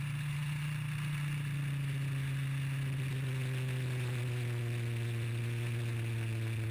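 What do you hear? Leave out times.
IAME Leopard 125cc two-stroke kart engine running hard, heard on board.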